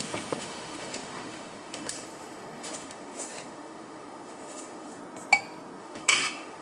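Bamboo skewers of marinated pork and a silicone basting brush tapping and scraping against a stainless steel mixing bowl: scattered light clicks, with two sharper knocks near the end.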